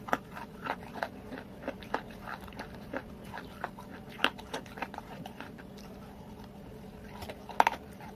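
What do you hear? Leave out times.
Close-miked crunching and chewing of clay mixed into a wet, creamy paste, with multani mitti (fuller's earth) among the clay. The crunches come as bursts of sharp, crackly bites with short pauses between mouthfuls.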